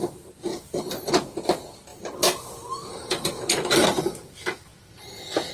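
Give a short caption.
A VHS cassette is pushed into a Philips VCR and the loading mechanism draws it in and threads the tape: a run of mechanical clicks and clunks with a short motor whir.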